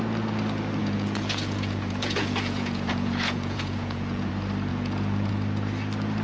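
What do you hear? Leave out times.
80 series LandCruiser engine running steadily at low speed.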